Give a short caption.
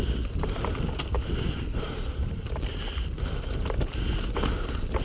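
Mountain bike riding down a rough trail: wind rushing over the microphone and the bike rattling over the ground.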